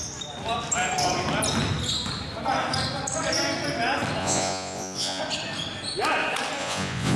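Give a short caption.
Live basketball play in a gymnasium: the ball bouncing on the hardwood floor, with players' indistinct shouts and calls echoing in the hall.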